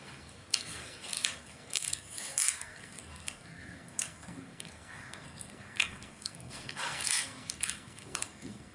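Close-up eating sounds: a man biting and chewing a piece of food held to his mouth by hand, with irregular clicks and smacks of the mouth several times a second.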